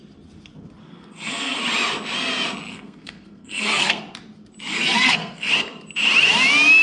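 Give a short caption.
Cordless drill driving a tap to thread holes in thin chassis tubing, run in several short bursts.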